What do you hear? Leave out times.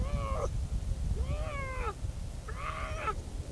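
Bobcat calling.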